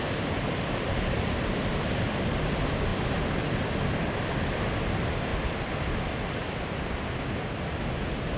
At the seaside, Sound of the waves, Very hot weather
Zoom H2n MS+ XY